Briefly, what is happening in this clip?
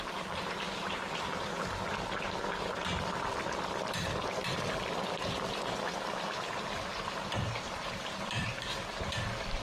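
Steady sizzling and bubbling of plantain slices frying in oil and a pot of curry crab simmering on a gas stove, with a few sharp clicks of a utensil against the pan as the plantain is turned.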